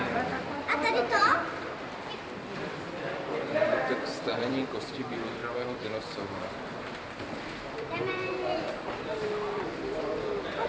National Museum, last visit
last day of the exhibitions in the old building of the national museum before 5 years of closing due to the general reconstruction
July 2011